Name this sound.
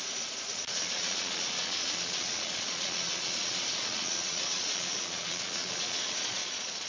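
machine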